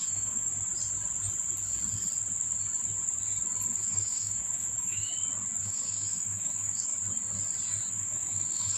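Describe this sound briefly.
A steady, high-pitched insect trill like crickets, with a few faint short chirps over it.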